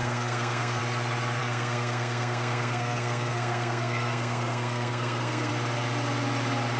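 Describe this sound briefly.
Freight train cars rolling past on the rails: a steady low rumbling hum.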